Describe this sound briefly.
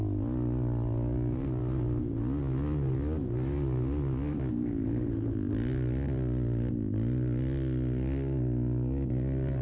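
Motorcycle engine running hard and revving up and down without a break as the bike is ridden, the pitch rising and falling with the throttle.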